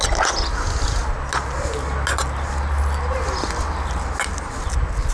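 Potatoes being worked into a purée with a metal utensil in a stainless steel bowl: a soft mashing sound with a few sharp clicks where the metal knocks the bowl, over a steady low rumble.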